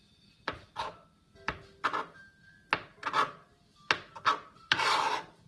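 Kitchen knife chopping and scraping boiled eggs on a plastic cutting board: a string of sharp taps, each followed by a short scrape, then a longer, louder scrape about four and a half seconds in.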